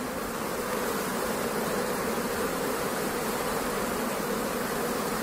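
Many honeybees buzzing at the entrances of a row of hives, a steady, even hum of heavy flight traffic as the colonies work a white-acacia nectar flow.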